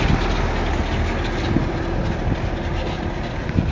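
Mitsubishi Triton pickup driving slowly over a gravel road: engine running and tyres crunching on loose stones, growing slightly fainter as it moves away.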